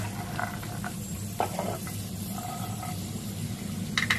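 A spatula stirring and scraping roasted peanuts around a nonstick frying pan, with a faint sizzle of hot oil and a steady low hum beneath. There is one short knock about one and a half seconds in.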